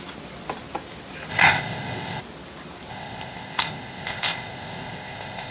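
Light clicks and taps of parts being handled at a chainsaw crankcase, with one sharper knock about one and a half seconds in and two smaller taps around three and a half to four and a half seconds in.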